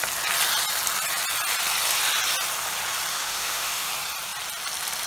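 Chicken sizzling in tomato-onion masala in a pan: a steady frying hiss with faint clicks as a spoon stirs it.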